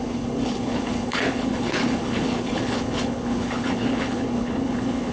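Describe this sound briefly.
Blue nitrile gloves being pulled onto the hands.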